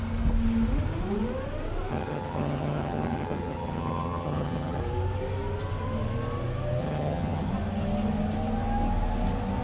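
Mitsubishi GTO-VVVF inverter and traction motors of a JR 209-1000 series train, heard inside the motor car, as the train gathers speed. Several whining tones rise together in pitch from about half a second in, over a steady low rumble of the running gear.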